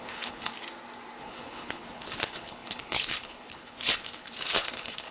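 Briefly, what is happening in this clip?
Foil wrapper of an Allen & Ginter baseball card pack crinkling and tearing open: an irregular run of crackles and sharp rips.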